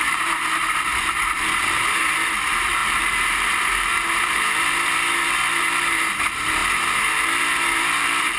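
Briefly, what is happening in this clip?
Dirt-track race car engine running hard, heard from inside the cockpit over loud, constant road and wind noise. The engine note repeatedly climbs and drops back as the car laps the track.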